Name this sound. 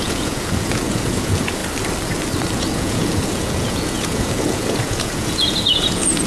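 songbird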